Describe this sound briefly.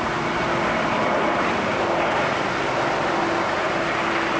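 CC 201 (GE U18C) diesel-electric locomotive running steadily at low speed, a constant engine drone with a steady hum.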